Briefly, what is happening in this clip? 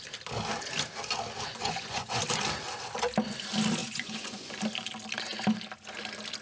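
Sediment-laden water pouring from an electric water heater's drain valve into a plastic bucket, with scraping and a few sharp knocks from a steel rebar rod being pushed into the drain to break up the calcium sediment clogging it.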